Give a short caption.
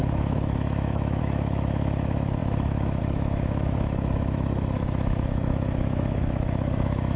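1920 Douglas flat-tank motorcycle's flat-twin engine running at a steady, even pace.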